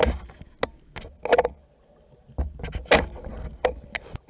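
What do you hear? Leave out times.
Scuba diver breathing underwater through a regulator: a rush of exhaled bubbles and a hiss on the inhale.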